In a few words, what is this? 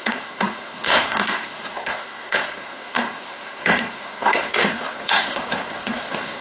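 screwdriver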